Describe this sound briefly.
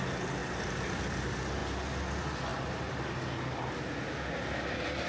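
Street traffic: a steady low hum of motor vehicles.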